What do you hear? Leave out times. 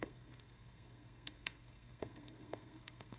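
Lock pick clicking and scraping against the pin stacks of a Sargent six-pin padlock under tension during single-pin picking.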